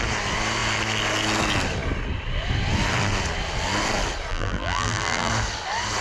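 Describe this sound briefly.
String trimmer cutting grass in about four bursts, its whine rising and falling as the throttle is squeezed and let off.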